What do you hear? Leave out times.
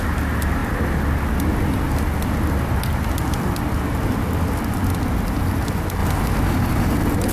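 Large bonfire of scrap wooden boards burning with a steady low rush.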